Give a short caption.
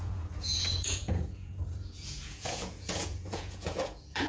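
Rustling and light clattering as kitchen things are handled, with a few sharp clicks and knocks spread irregularly through it.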